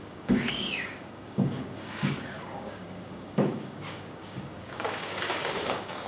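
A wooden screen-printing frame and mesh knocking and pressing against a tabletop as ink is worked through the screen: four sharp knocks over about three seconds, with a brief squeak near the first. Then a longer rustle as the inked screen is lifted off the fabric.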